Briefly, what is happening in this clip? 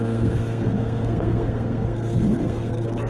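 Steady hum of a boat motor, with a few faint clicks over it.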